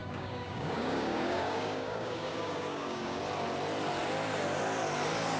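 Engines of two monster trucks, the blue Ford Bigfoot and a yellow truck, revving hard in a side-by-side race up a dirt hill. The pitch climbs about half a second in, then wavers up and down.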